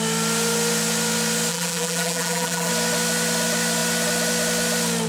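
A steady hiss over a held drone of several low tones, fading out near the end.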